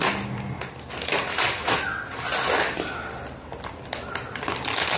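Paper and plastic wrappers crinkling and rustling as they are handled and crumpled, with a few small clicks and taps.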